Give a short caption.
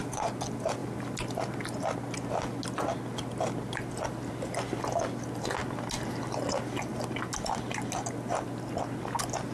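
Close-miked chewing of unfermented skate nose (hongeo-ko), a crunchy cartilage.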